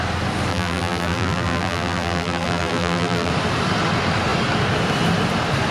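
Steady outdoor background noise: an even hiss-like haze at a constant level, with no distinct calls, knocks or voices standing out.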